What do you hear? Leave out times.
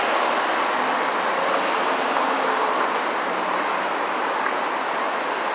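Steady city street traffic noise.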